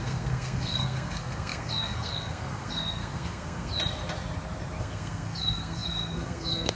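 Red-winged blackbird giving repeated short down-slurred whistled alarm calls, one or two a second with a pause near the middle, scolding after a hawk. A steady low rumble lies underneath.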